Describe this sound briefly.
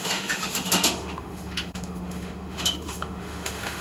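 Light clinks and clicks of small objects being handled, scattered and faint, over a steady low hum.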